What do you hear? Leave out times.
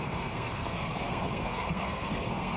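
Small boat motor running steadily.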